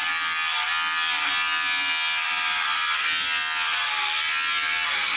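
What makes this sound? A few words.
hair clippers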